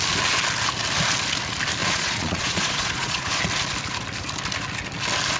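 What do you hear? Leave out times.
Hands in plastic food-prep gloves pressing and turning marinated chicken pieces in a plate of flour: soft, irregular rustling and patting.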